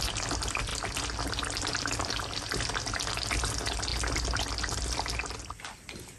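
Chicken curry bubbling and sizzling in its separated oil in a pan, a dense crackle of small pops, the sign that the oil has separated and the curry is cooked down. The sizzle stops about five and a half seconds in, leaving only a few faint clicks.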